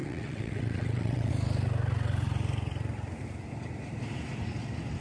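Low engine rumble that swells to a peak about two seconds in, then fades back to a steady background hum.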